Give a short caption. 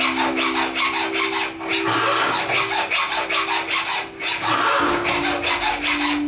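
Flat hand file rasping against a 14k gold ring braced on a wooden bench pin, in quick repeated strokes.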